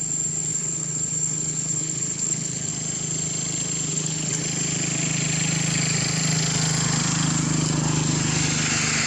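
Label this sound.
engine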